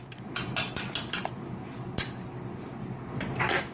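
A metal utensil clinking against a white bowl in quick, rapid strokes as egg white and milk are stirred together. The clinking stops about one and a half seconds in, and is followed by a single clink a little after two seconds and a short clatter near the end.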